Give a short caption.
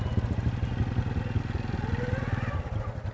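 Small step-through motorbike engines running as the bikes ride off.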